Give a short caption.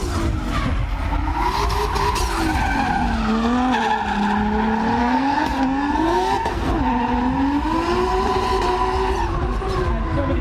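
Drift car engine revving up and down over and over as the car slides, with tire squeal and a steady low rumble underneath.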